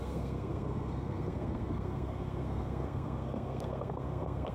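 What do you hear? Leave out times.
Motorcycle engine running steadily while riding, with wind noise on the microphone.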